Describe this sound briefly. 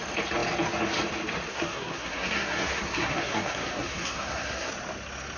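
Heavy diesel engine of earthmoving machinery running steadily.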